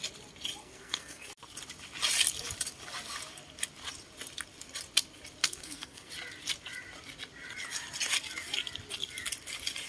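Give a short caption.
Palm-frond leaflets crackling and rustling as they are plaited by hand into a thatch panel, in irregular crisp crunches and clicks.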